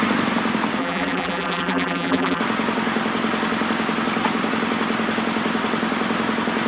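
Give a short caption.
Heavy tractor diesel engines working under load as a wheeled tractor is pulled out of deep mud.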